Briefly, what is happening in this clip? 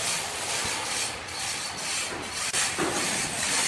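Horizontal band sawmill blade cutting lengthwise through a large ironwood log: a steady hissing cutting noise over the running machine.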